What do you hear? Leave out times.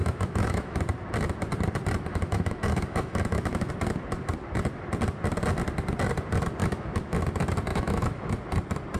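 Kerala temple-festival fireworks barrage (vedikettu): a dense, unbroken stream of bangs and crackling as shells are fired in quick succession and burst overhead, with no let-up.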